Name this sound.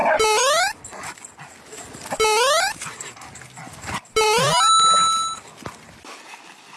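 dog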